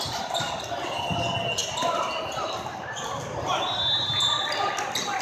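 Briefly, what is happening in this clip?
Volleyball rally in a large, echoing hall: the ball is struck several times amid players' shouts and a background din of voices.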